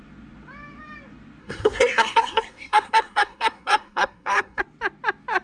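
Cat vocalising: one faint meow about half a second in, then a loud rapid string of short meows, about four a second, for about four seconds.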